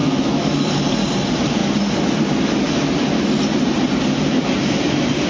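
Diesel locomotive passing close by, its engine running, then the steady noise of passenger coaches rolling past on the rails.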